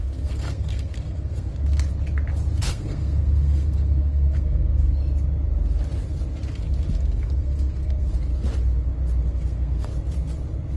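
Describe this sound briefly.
A steady low background rumble, with a few faint light taps and clicks.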